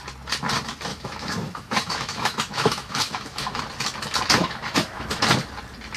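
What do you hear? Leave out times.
A bag of gumballs being handled: irregular rustling and small clicks as gumballs stuck together are worked out of the bag.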